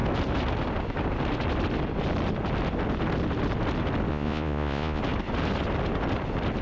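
Steady, loud rush of wind buffeting the microphone at the window of a moving passenger train, with the train's running rumble underneath and no breaks.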